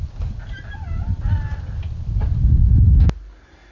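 A low, gusty rumble that builds up and cuts off abruptly a little over three seconds in, with a short, wavering animal call about a second in.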